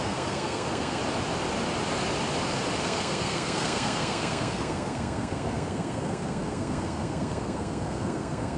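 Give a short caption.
Surf washing over a rocky shore: a steady rushing hiss, with wind on the microphone adding a low rumble.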